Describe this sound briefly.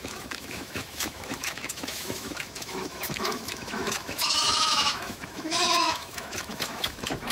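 Lambs bleating.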